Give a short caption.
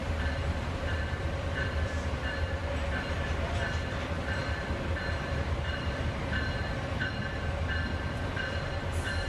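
Two GE P42DC diesel locomotives running light at low speed, their 16-cylinder engines giving a deep steady rumble while the locomotive bell rings in an even, repeating rhythm.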